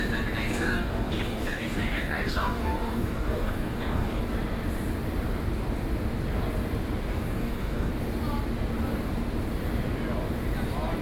Taipei Main Station - Platform
On the platform waiting for the train, Sony PCM D50 + Soundman OKM II